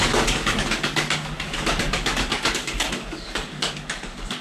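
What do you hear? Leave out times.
Pigeons flapping their wings in a loft as they are caught by hand.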